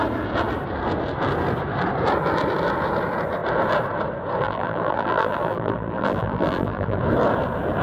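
Jet noise from a Eurofighter Typhoon's twin EJ200 turbofans as the fighter flies its display: a loud, steady rushing noise with crackling all through.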